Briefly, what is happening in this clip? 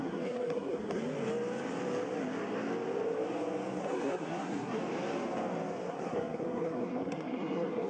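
Several winged sprint cars' V8 engines running hard in a race on a dirt oval, their pitch rising and falling continuously as the cars lap past and throttle on and off through the turns.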